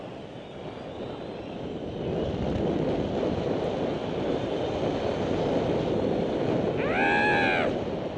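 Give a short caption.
Steady rushing wind on a helmet-camera microphone, mixed with the hiss of skis running through powder snow during a fast descent.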